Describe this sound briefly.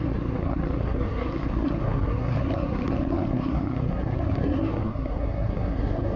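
Dirt bike engine running on a rough trail, its revs rising and falling over and over as the throttle is worked.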